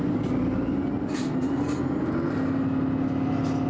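Orion VII NG hybrid-electric city bus running under way, with a steady low drone and a whine that slowly rises in pitch as it gathers speed. There are a few brief rattles.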